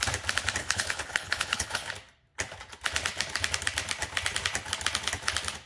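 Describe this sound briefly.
1936 Dankers typewriter typed at full speed: a rapid, dense clatter of keystrokes and type bars striking the platen. The clatter breaks off in a few short pauses.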